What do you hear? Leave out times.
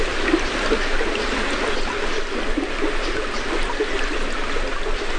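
Small stream running over stones, a close, steady trickle of water.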